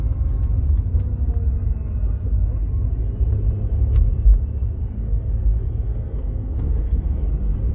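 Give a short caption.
Steady low rumble of a moving car heard from inside the cabin: engine and road noise while driving. Faint voice-like sounds and a few small clicks sit under it.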